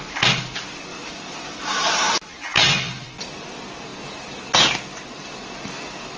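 Three sharp cracks about two seconds apart, each with a short ringing tail, and a brief hiss just before the second.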